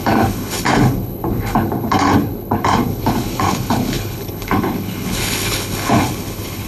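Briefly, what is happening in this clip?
Wooden chopsticks tapping and scraping in a non-stick frying pan, with food frying lightly underneath.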